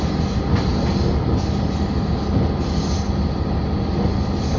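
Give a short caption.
KiHa 40-series diesel railcar running along the line, heard inside the passenger cabin: a steady low engine drone with wheel and rail noise.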